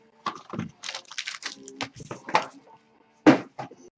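Cardboard trading-card boxes and foil packs being handled on a desk: an irregular run of short clicks, taps and crinkles, with one sharper knock near the end.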